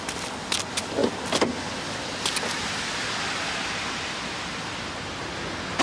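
Steady street and traffic noise with a few scattered footsteps and taps, then a car door shutting with a loud thud near the end, after which the outside noise drops away sharply.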